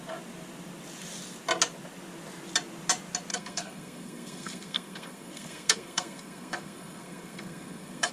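Sharp metal clicks and taps in irregular clusters, from metal parts and hand tools being handled while the cross-slide screw is fitted into a DIY lathe's cross slide.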